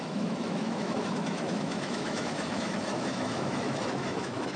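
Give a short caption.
Harz narrow-gauge Mallet tank steam locomotive 99 5906-5 rolling slowly past close by, its wheels and running gear clattering on the rails.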